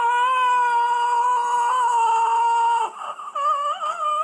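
A boy's voice letting out a long, loud, high held wail without words, then a wavering, whimpering cry near the end.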